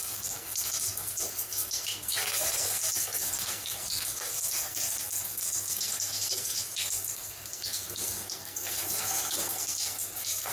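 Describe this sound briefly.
Potato and poha cutlets sizzling and spattering in hot oil in a steel kadai.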